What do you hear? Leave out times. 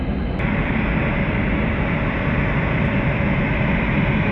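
Twin General Electric TF34 turbofan engines of A-10 Thunderbolt II jets running at taxi power: a steady high whine over jet rush.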